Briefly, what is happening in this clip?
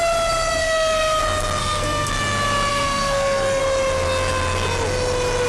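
Fire engine siren heard from inside the cab, loud.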